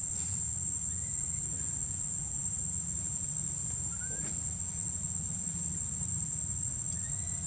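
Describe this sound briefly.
Steady high-pitched drone of insects, with a low steady rumble underneath and a few faint, short chirps scattered through it.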